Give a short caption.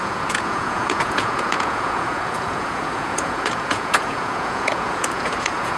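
Irregular small clicks and ticks over a faint steady hiss.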